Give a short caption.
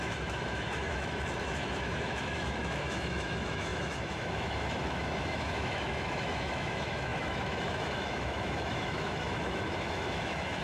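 Freight train of open-top wagons rolling past close by, its wheels clacking over the rail joints.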